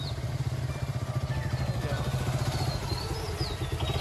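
Motorcycle engines running at low speed as bikes ride slowly up close, with a fast, steady engine pulse. Faint high chirps sound now and then over them.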